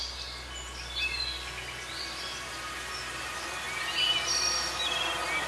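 Forest ambience: scattered short songbird chirps and whistles over a soft hiss, with a low steady rumble underneath that fades out about halfway through.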